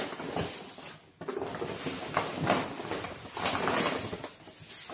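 Plastic shopping and produce bags rustling and crinkling as hands rummage in a tote bag and pull groceries out, with a brief lull about one and a half seconds in.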